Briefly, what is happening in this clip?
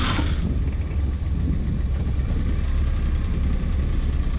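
Honda Insight sliding across asphalt on plastic trays under its rear tyres.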